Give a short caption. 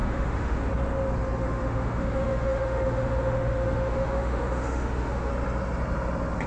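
Kobelco SK140 hydraulic excavator's diesel engine running under load, with a steady whine over a low drone. A few sharp knocks as the bucket digs into crushed stone.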